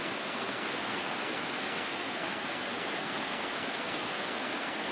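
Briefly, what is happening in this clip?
Whitewater cascading over rocks at a small waterfall: a steady, unbroken rush of water.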